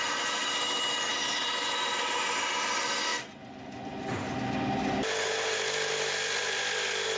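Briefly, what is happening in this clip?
A few light clicks and taps of metal knife fittings being handled.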